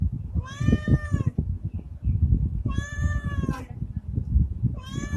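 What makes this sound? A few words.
cat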